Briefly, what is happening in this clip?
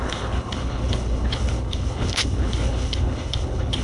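Mechanical clock movement, a Franz Hermle chime movement, ticking steadily with an even beat.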